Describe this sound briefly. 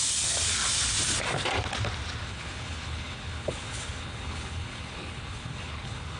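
A sharp click.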